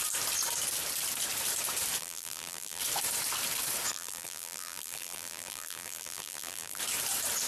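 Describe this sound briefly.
Steady rain falling, a dense patter of drops that keeps an even level.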